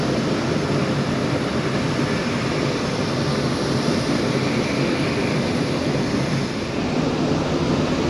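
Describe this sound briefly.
Pratt & Whitney JT8D-219 turbofan on a McDonnell Douglas MD-83 spooling up during engine start.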